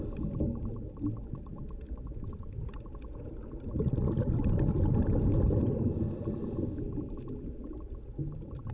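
Underwater recording: a steady, rough low rumble of water noise with bubbling, swelling about halfway through. There are two short hisses, one at the start and one about six seconds in.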